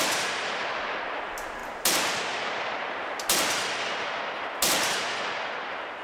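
SIG 556R rifle in 7.62x39 firing four single shots, spaced about one and a half to two seconds apart, each followed by a long echo that dies away.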